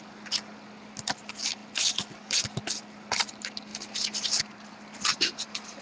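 Hockey trading cards being handled and sorted by hand and laid down on a tabletop: a string of light, irregular flicks, taps and rustles of card stock.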